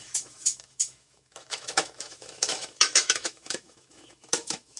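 Handling noise as foil Pokémon booster packs are taken out of a metal collector tin: irregular light taps, clicks and rustles, busiest in the middle.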